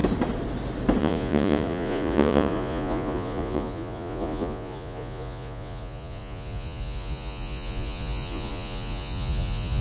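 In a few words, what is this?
cicadas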